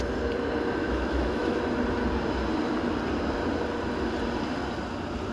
Sound effects > Vehicles
tram-samsung-6
tram, vehicle, outside